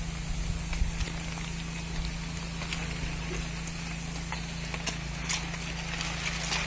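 Steady low hum of the power spray pump feeding a fiberglass arecanut spray pole, with scattered sharp clicks and taps as the hose and pole are handled, more of them near the end.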